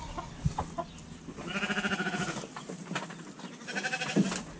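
Goat kids bleating: a long quavering bleat about one and a half seconds in and a shorter one near the end, with a few light knocks between them.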